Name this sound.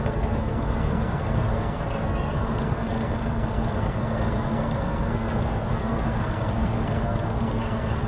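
ferry engine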